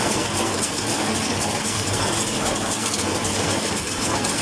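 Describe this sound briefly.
Fendt 310 tractor engine running steadily while it drives a John Deere 349 small square baler through the PTO shaft, the baler picking up and pressing hay with an even, fast mechanical beat.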